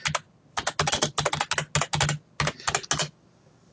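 Typing on a computer keyboard: a couple of keystrokes at the start, then a quick, uneven run of key clicks for about two and a half seconds.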